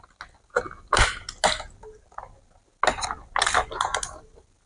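Hands handling a cardboard food box and its contents, making short crackles and taps: a cluster about a second in and another from about three seconds in, then nothing.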